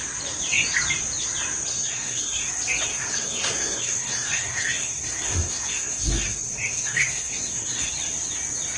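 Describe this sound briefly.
Natural ambience: a steady high insect drone, like crickets, with scattered short bird chirps. A few brief dull knocks stand out.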